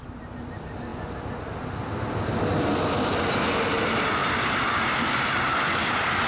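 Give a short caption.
A freight train hauled by an electric locomotive running past close by, with steady wheel and wagon noise and clickety-clack.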